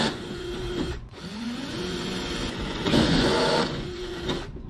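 Cordless drill boring a pilot hole through a wooden board for a jigsaw cut. The motor whines up in pitch to a steady speed, gets louder and rougher as the bit cuts into the wood, and stops about a second in. Then it spins up and bores again, stopping near the end.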